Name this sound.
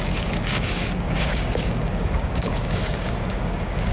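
bubble wrap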